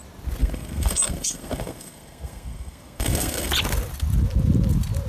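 Starlings flapping their wings as they land on a mesh seed feeder: a loud fluttering that starts about halfway through. Before it come a few light clicks and two short, high chirps.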